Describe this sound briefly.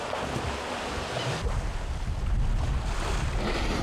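Sea wash with wind buffeting the microphone on a boat under way.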